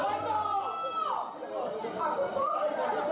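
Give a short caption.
Actors' stage dialogue in Bengali, ringing through a large hall.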